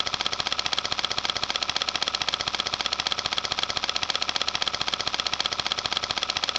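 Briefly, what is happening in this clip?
Film projector running: a steady, fast, even mechanical clatter of the film being pulled through the gate, at an unchanging level throughout.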